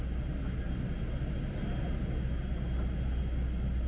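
Nova Bus LFS city bus heard from inside the passenger cabin: a steady, deep rumble of the engine and running gear, with no change in pitch or level.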